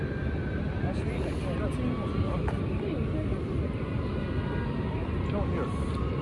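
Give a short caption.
Steady wind on the microphone, with indistinct chatter of people nearby.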